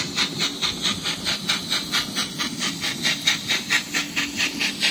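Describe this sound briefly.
An N-gauge model train running on the layout.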